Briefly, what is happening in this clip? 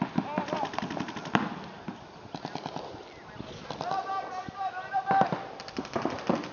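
Paintball markers firing in rapid strings of shots, several bursts with short lulls between, mixed with players shouting.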